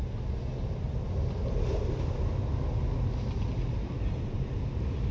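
Steady low rumble of wind buffeting the camera microphone, with no distinct events.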